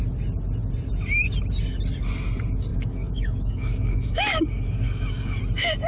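Kitten mewing: one high, squeaky mew about four seconds in, then two short mews near the end, over a steady low hum.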